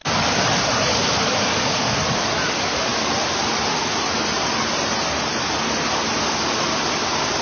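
Steady rush of water pouring from overhead shower spouts into an indoor pool.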